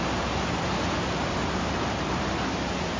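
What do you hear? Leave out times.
Steady, even rushing noise of fast-flowing floodwater.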